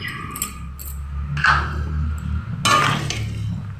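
Utensils clinking and scraping against a pan of bubbling chicken curry as it is stirred with a spatula, a sharp clink about one and a half seconds in and another about three seconds in, over a low steady rumble.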